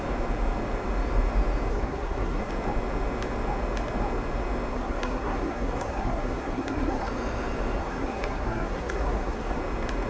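Steady low background rumble with faint, sharp clicks about once a second: remote control buttons being pressed to scroll through the projector's on-screen menu.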